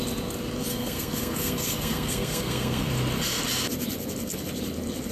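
Kitchen knife sawing through a seaweed-wrapped rice roll on a cutting board, with the dry seaweed sheet crackling and scratching under the blade. The loudest cut comes about three and a half seconds in.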